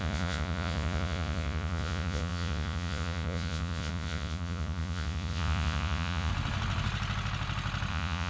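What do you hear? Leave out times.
Goldoni 933 RS DT compact tractor's engine running steadily under load as it pulls a vineyard disc harrow through grassy soil.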